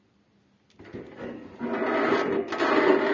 Sound effects > Objects / House appliances
Opening and closing the bunk of my squeaky dorm bed.